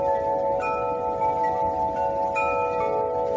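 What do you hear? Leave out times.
Tubular wind chimes ringing, the tubes struck again and again, their tones overlapping and lingering.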